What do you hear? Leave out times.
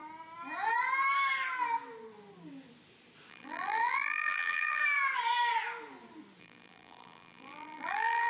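Two cats in a nose-to-nose standoff, yowling.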